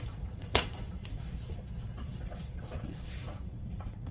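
A single sharp click about a second in, then faint rustling handling noises over a low steady hum.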